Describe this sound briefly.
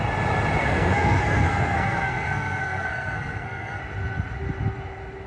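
DB Cargo class 185 electric locomotive running light past the listener.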